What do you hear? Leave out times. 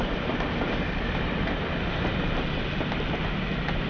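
Peppercorn A1 Pacific steam locomotive 60163 Tornado and its train of coaches rolling past on arrival, wheels clattering over rail joints and pointwork.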